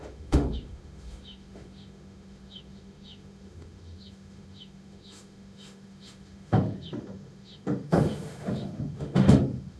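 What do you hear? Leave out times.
Kitchen clatter.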